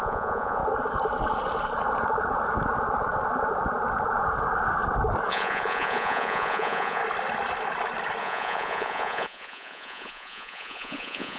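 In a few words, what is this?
stream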